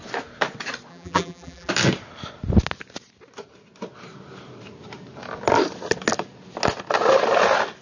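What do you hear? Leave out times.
Irregular rustling and crinkling close to the microphone, broken by scattered sharp clicks and knocks, coming in stop-start patches: things being handled around an upright vacuum cleaner, which is not running.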